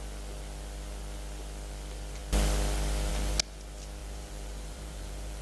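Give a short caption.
Steady electrical mains hum and hiss from the sound system.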